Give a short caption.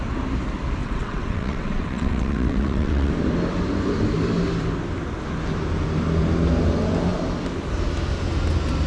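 City street traffic.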